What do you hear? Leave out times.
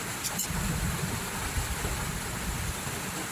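Steady low rumble of a stove burner under a wide pan of broth simmering with chicken and kamias, with scattered small ticks and pops.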